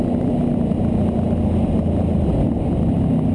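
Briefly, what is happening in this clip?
Honda VFR Interceptor's V4 engine running at a steady cruise, heard through a helmet-mounted camera with wind rush.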